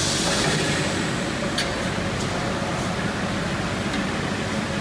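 Steady low mechanical hum of running machinery, with a faint steady tone above it and a light click about two seconds in.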